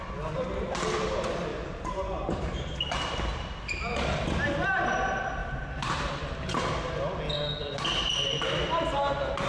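Badminton rally in an echoing sports hall: sharp racket-on-shuttlecock hits about once a second, with short high sneaker squeaks on the court floor in between.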